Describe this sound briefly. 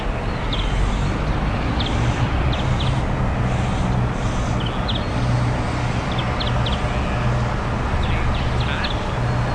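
Birds chirping, short calls over a quiet outdoor background.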